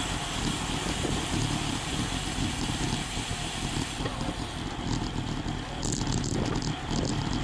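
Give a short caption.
Road bike riding at about 20 mph: tyre noise on the asphalt and wind on the microphone.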